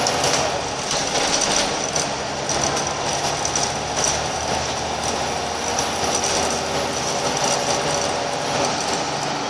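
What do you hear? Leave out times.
Scania L94UB bus's rear-mounted diesel engine running steadily under way, heard from inside the saloon, with frequent short rattles from the bus's interior fittings.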